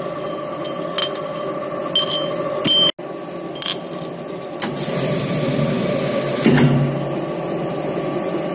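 Thread-rolling machine running with a steady hum while its grooved roller dies press threads into a steel rod, with scattered clicks and knocks. The sound breaks off sharply for a moment about three seconds in and again near the end.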